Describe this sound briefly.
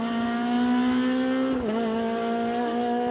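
Rally car engines revving hard and climbing through the gears, the pitch rising in steps between shifts.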